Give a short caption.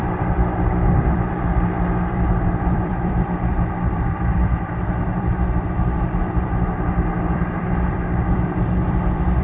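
Propeller engines of hot-air airships droning steadily.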